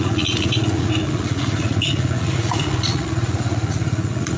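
An engine running steadily in the background, a low pulsing hum that fades away near the end, with faint small clicks and a brief chirp over it.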